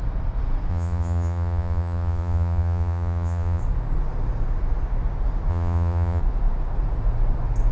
Toll House, High St, Whitchurch-on-Thames, Reading, UK - St Marys Churchyard, Whitchurch-on-Thames
Birdsong, wind in the surrounding trees, the rumble of traffic crossing the nearby toll bridge, trains passing along the mainline to London, aircraft and a group of ramblers (Spaced pair of Sennheiser 8020s on a SD MixPre6).